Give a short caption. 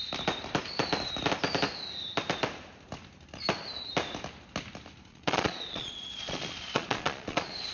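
Fireworks display: rapid bangs and crackling from bursting shells over a steady hiss, with about six short whistles that fall slightly in pitch.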